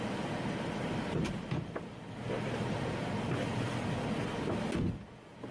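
A person getting into a car's driver's seat: a couple of knocks and rustles, then the car door shut with a loud thump about five seconds in, which briefly cuts off the outside noise.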